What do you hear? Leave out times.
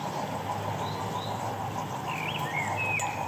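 Small birds chirping in short, scattered calls over a steady background hum.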